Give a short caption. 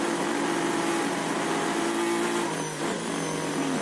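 Formula 1 racing car engine heard from the driver's seat, accelerating.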